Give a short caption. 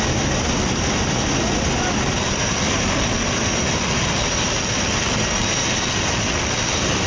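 Steady roar of wind and jet engines through the open troop door of a C-17 Globemaster in flight, with a thin high whine held throughout.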